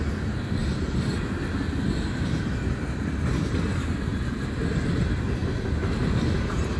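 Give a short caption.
Freight train cars rolling past close by: a steady low rumble of steel wheels on the rails, with occasional clacks as the wheels pass over the track.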